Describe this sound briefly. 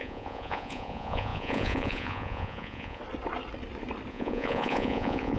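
Mountain bike rolling down a dirt forest trail: tyre noise over the ground, with the bike rattling and knocking over bumps and roots.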